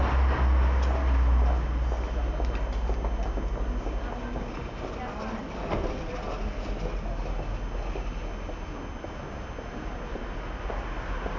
Bhf Süd, Köln - friday night, various traffic
Bahnhof Süd Köln at night, small train station, various traffic: trains, trams, cars and pedestrians
(tech: sony pcm d50, audio technica AT8022)
Cologne, Germany, 9 March 2012